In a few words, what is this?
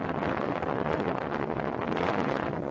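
wind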